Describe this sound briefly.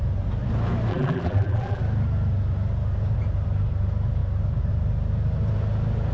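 UTV (side-by-side) engine running steadily under way on a rough dirt track, a continuous low drone.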